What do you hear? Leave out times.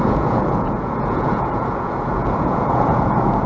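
Car driving in strong wind, heard from inside the cabin: steady road and wind noise that swells and eases a little.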